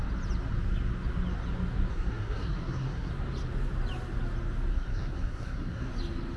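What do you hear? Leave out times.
Small birds chirping in scattered short, high, falling notes over a steady low rumble.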